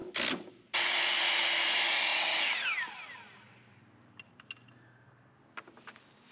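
Cordless drill working into a wooden 2x2 brace: two short bursts, then a steady whir of about two seconds that winds down in pitch as the trigger is let go. A few faint clicks follow near the end.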